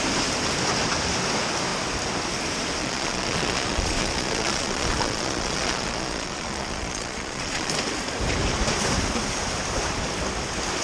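Sea waves washing and splashing against the boulders of a rock jetty, with wind buffeting the microphone. A stronger gust comes through about eight and a half seconds in.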